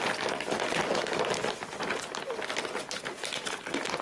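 Clear plastic packaging bags being handled, crinkling in quick, irregular crackles.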